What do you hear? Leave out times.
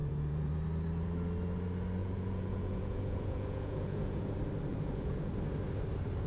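Honda CB1000R's inline-four engine running while riding.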